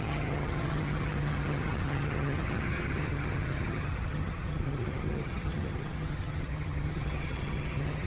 At the intersection, Traffic Sound, Through different shops and homes
Please turn up the volume
Binaural recordings, Zoom H4n+ Soundman OKM II
Zhongshan District, Taipei City, Taiwan, 17 February 2014, 16:20